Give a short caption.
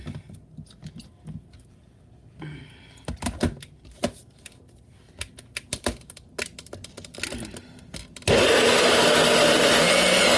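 Clicks and knocks as a personal bullet-style blender's cup is set onto its motor base.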